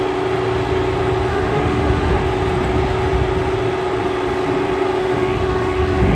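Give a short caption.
A vehicle engine idles steadily with a constant droning whine over a low hum.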